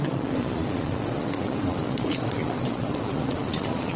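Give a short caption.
A few light metallic clicks and taps as a screwdriver works the metal spring clip on a lower radiator hose.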